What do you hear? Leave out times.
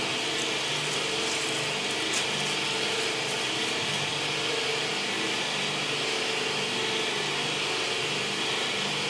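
Electric meat mincer running steadily with a stuffing horn fitted, its motor giving a constant whirring hum while pork intestine is filled with sausage meat.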